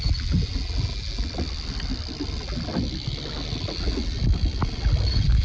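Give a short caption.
Boat moving over choppy water.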